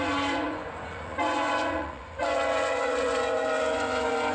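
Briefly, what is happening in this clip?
VIA Rail passenger train's diesel locomotive horn sounding a series of long and short blasts.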